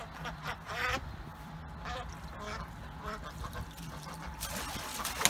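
Ducks quacking as they bathe in a plastic kiddie pool, with splashing water from about two-thirds of the way in.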